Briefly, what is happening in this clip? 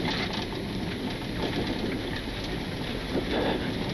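Embraer E-190 touching down and rolling out on a wet runway: a steady rumble of tyres, engines and airflow.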